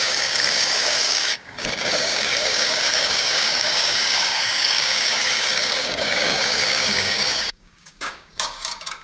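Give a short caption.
A gouge cutting the face of a padauk blank spinning on a wood lathe at about 1000 rpm: a loud, steady scraping cut, broken by a dozen or so short gaps as the tool comes off the wood.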